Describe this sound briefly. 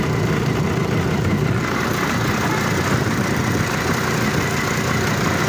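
Motorcycle engine running steadily while riding, under a dense, even rush of road and air noise.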